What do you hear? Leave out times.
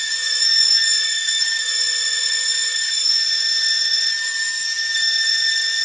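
Small high-speed rotary tool running with a steady high-pitched whine as its engraving bit cuts traces into copper-clad circuit board.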